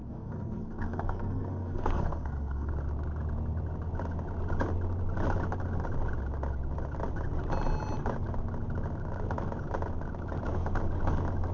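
Double-decker bus's diesel engine running under load as the bus drives along, heard from inside on the upper deck, louder from about one and a half seconds in, with the body rattling. A short beep sounds about seven and a half seconds in.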